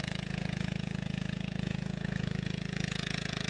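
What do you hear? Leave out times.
John Deere 13-horsepower vertical-shaft engine of a home-made shifter cart running steadily while the cart is driven.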